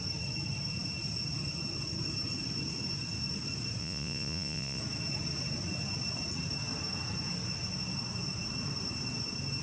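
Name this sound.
insects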